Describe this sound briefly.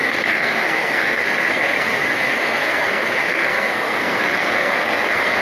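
A steady, high-pitched chorus of calling animals.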